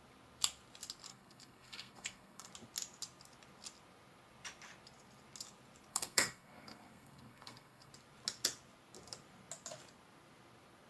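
Small plastic LEGO pieces clicking and clattering as they are handled and fitted together: scattered light clicks, with a couple of sharper ones a little past the middle.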